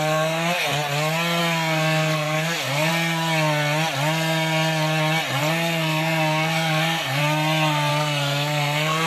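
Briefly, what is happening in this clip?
Two-stroke chainsaw cutting into a tree stump.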